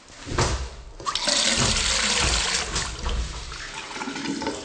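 A flush toilet being flushed: a rush of water that builds over the first second and a half and tails off near the end.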